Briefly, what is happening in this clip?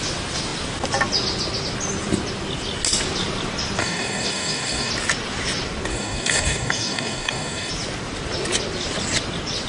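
A knife working green bamboo, splitting and trimming strips.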